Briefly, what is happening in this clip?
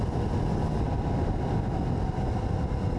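Motorcycle engine running steadily on the move, its note drifting up and down a little with speed, under heavy wind rush on the action camera's microphone.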